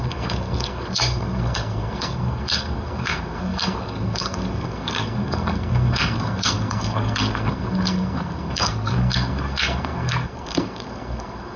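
Close-miked chewing of stir-fried beef and vegetables, with sharp wet mouth clicks and smacks about once or twice a second. The loudest comes about a second in, and the chewing eases off near the end.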